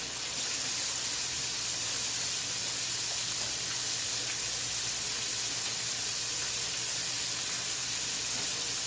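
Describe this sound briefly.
Battered chicken wings deep-frying in a pan of hot oil: a steady sizzle of bubbling oil.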